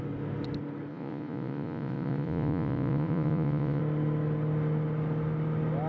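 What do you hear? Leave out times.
Suzuki Escudo engine heard from inside the cabin, pulling hard under acceleration in third gear, its note climbing slowly.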